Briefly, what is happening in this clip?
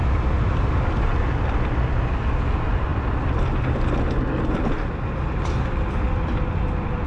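Wind buffeting the action camera's microphone, with tyre and road rumble from riding a paved path: a steady, loud, low rushing noise.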